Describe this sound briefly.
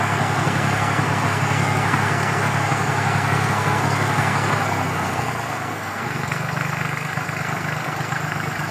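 Tractor engine running steadily.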